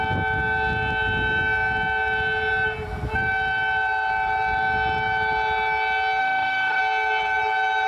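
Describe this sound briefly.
Vande Bharat Express train sounding its horn as it approaches.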